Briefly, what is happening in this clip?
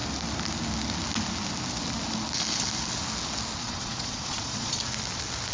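Chicken drumsticks sizzling on a barbecue grill: a steady hiss broken by scattered sharp pops and crackles.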